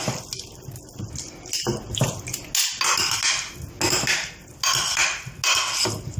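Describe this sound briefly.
Two metal spoons scraping and clinking against a glass baking dish as diced boiled potatoes are tossed with seasoning, oil and lemon.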